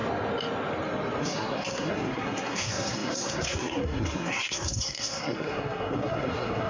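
Light clinks of a spoon and steel meal tray over a steady hiss of room noise in a large dining hall.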